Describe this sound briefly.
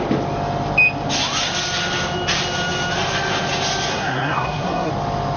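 Laser engraving machine running with a steady hum. Its drive motors whine up in pitch and back down as the laser head travels.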